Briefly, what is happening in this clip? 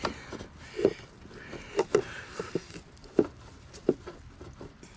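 A man sniffing and breathing hard while working bent under a car's cowl.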